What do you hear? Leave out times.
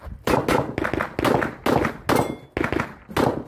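Pistol shots fired in quick pairs, many in a row, with short pauses between strings; each crack has a brief echo off the range.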